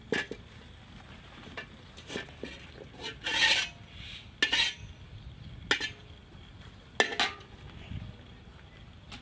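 A metal spatula and an iron wok clanking and scraping: a string of sharp metallic clinks and knocks about a second apart, with one longer scrape near the middle.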